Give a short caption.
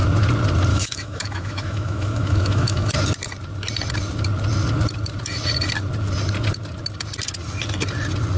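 Workshop machine motor running with a steady low hum, with scattered sharp metal clicks and taps of small steel parts being handled. Later the steady machine sound changes, ending in a steady higher-pitched whine.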